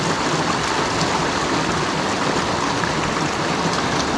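Small creek flowing: a steady, even rush of water.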